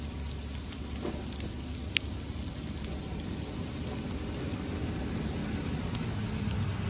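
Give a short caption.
Pickup truck with a plow blade driving past with its engine running and the blade pushing snow along the pavement.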